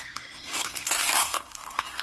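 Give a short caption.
A small clear plastic packet being torn open and crinkled by hand, in irregular bursts of crackling.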